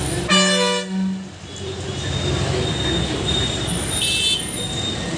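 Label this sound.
bus horn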